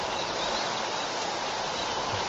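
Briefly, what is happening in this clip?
Bush ambience: a steady hiss of insects and outdoor noise.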